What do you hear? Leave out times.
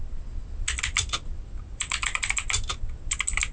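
Typing on a VicTsing PC320A tenkeyless mechanical keyboard with clicky Outemu Blue switches and PBT keycaps: quick runs of sharp key clicks with short pauses between them.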